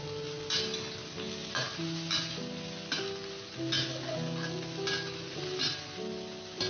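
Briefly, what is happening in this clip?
Shrimp sizzling in a stainless steel wok over a steady frying hiss, while a metal spatula stirs and turns them.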